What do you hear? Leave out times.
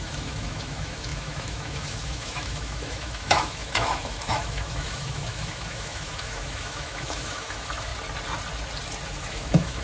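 Food sizzling in a frying pan on the stove, with a handful of sharp, brief knocks of kitchen utensils scattered through it.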